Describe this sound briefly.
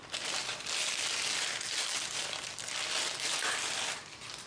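Cardboard box of an LED under-cabinet light kit being opened and unpacked by hand: irregular rustling and scraping of cardboard, crinkling of a plastic bag, and light bars and cables knocking onto the table.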